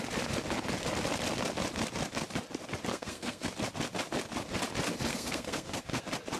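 Quick footsteps through tall grass, a rapid, even run of swishes and crunches about four or five a second, starting suddenly.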